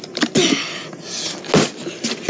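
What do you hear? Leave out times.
Hammer repeatedly striking a box, about twenty sharp blows.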